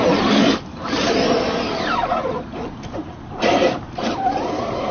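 Redcat Gen8 Scout II RC crawler's electric motor and geared drivetrain whining under throttle, the pitch rising and falling. Its wheels churn water and mud as the nearly submerged truck digs in without getting out.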